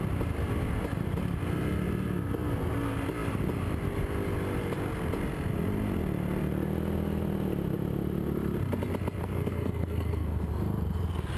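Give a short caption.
Honda TRX450R sport quad's single-cylinder four-stroke engine running at speed on a dirt trail, its revs rising and falling with the throttle.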